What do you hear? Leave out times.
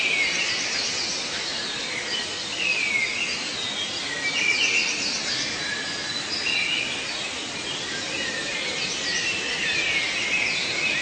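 Wild birds calling in a forest soundscape: many short chirps and falling, sweeping calls, one after another, over a faint steady hiss.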